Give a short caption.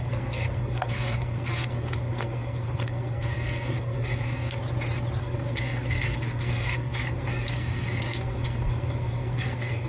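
Aerosol can of Rust-Oleum 2X Ultra Cover spray paint hissing in many short bursts with brief gaps as paint is sprayed, over a steady low hum.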